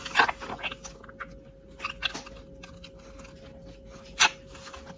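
Small clicks and rustles of a plastic candy-kit tray and squeeze dropper being handled, with one sharper click about four seconds in. A faint steady hum sits underneath.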